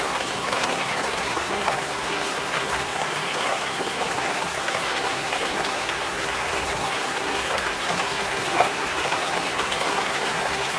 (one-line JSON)
{"title": "Bubbling streams amongst granite rocks, Baie-des-Rochers, QC, Canada - Bubbling streams amongst granite rocks", "date": "2021-10-25 13:22:00", "description": "The small river that meets the St Lawrence at the Baie des Rochers. Two mics suspended just above the water surface were moved slowly to bring out the infinite number of different ripples and eddies present.", "latitude": "47.95", "longitude": "-69.81", "altitude": "15", "timezone": "America/Toronto"}